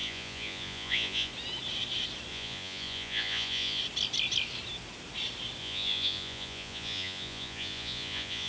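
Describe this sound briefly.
Wild birds chirping and calling, a busy run of short high notes and quick pitch sweeps.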